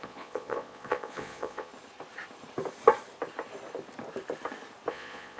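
Input gear of a Nissan Patrol TX12A transfer case being turned by hand to get its gears to mesh as the case halves go together: a string of light, irregular metal clicks and ticks, with one louder click about two and a half seconds in.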